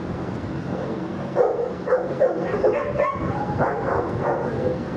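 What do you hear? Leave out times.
Dogs in neighbouring shelter kennels barking repeatedly in short, irregular bouts, over a steady background hum.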